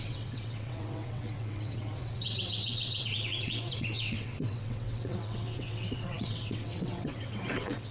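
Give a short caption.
A bird singing.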